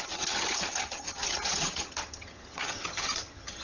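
Plastic crisp bag crinkling and crackling as it is wrestled open by hand, in a quick run of crackles that thins out after about two seconds.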